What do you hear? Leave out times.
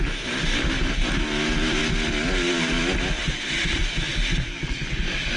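Motocross dirt bike engine revving up and falling back again and again as the throttle is worked through corners and straights, heard from the rider's helmet.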